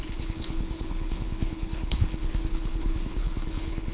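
A paper towel rubbing across an arcade cabinet's control panel in a few faint strokes, over a louder steady low pulsing hum from an unseen machine.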